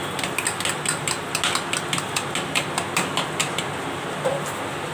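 A quick, irregular run of light, sharp clicks, about three or four a second, that stops a little past halfway through, leaving a faint steady background.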